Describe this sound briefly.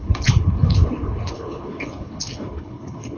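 Close-up eating sounds of a person chewing fried quail and rice by hand: wet mouth smacks and many short sharp clicks at an irregular pace.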